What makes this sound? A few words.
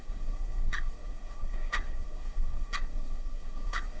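clock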